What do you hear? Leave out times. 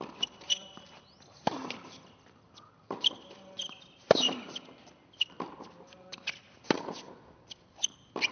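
Tennis rally on a hard court.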